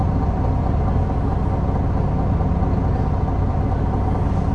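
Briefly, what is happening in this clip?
MAN Lion's City Hybrid bus's 10.5-litre MAN D2066 straight-six diesel running steadily.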